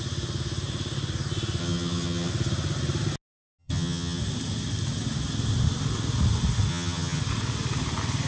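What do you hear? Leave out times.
A steady low drone like an idling engine, under a steady high hiss.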